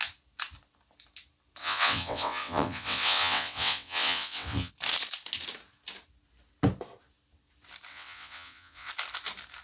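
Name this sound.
plastic wrap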